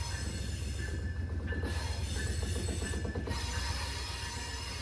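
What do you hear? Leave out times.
Amtrak GE Genesis P42DC diesel-electric locomotive approaching and passing close by at the head of its passenger train, its engine rumbling loudly. High-pitched wheel squeal comes from the train on the curve.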